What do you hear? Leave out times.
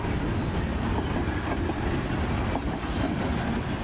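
Norfolk Southern freight train of covered hopper cars rolling past at close range: a steady loud rumble of wheels with rapid clickety-clack over the rail joints.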